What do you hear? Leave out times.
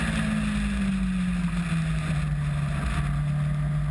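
Caterham R300 Superlight race car's engine at racing speed, heard on board: its note climbs and falls over and over as the driver accelerates, lifts and shifts gears.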